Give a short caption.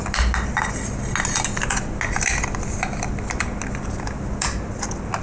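Handling clicks, taps and scrapes of a hard plastic TI calculator battery pack case and its AA NiMH cells as they are fitted together.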